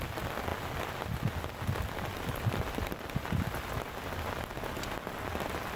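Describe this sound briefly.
Heavy rain falling steadily: a dense, even hiss with many individual drops ticking close by.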